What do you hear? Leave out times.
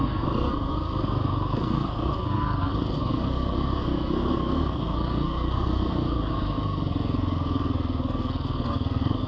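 Off-road motorcycle engine running hard.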